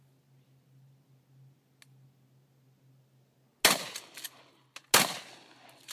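Two pump-action shotgun shots about a second and a half apart, each a loud sharp blast trailing off in echo.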